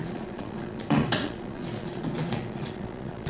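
Plastic clicks and knocks from a hard-shell Studds motorcycle top case as its front latch and lid are worked by hand, with one sharp click about a second in and lighter clicks around it.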